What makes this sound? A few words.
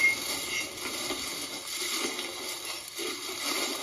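shredded paper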